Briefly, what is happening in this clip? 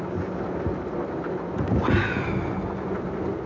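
Steady rain through a thunderstorm.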